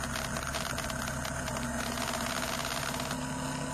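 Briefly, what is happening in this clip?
A motorcycle engine running on the move, with wind rushing over the microphone.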